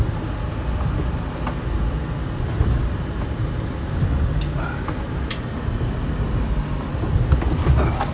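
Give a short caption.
Car's engine and tyres making a steady low rumble from inside the cabin on a rough, rocky dirt track, with scattered short knocks and rattles as the vehicle bumps over the rocks.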